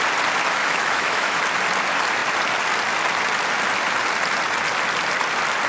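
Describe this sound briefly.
Large audience applauding steadily.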